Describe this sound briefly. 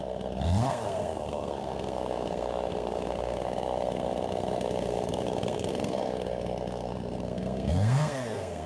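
Zenoah-clone two-stroke chainsaw running.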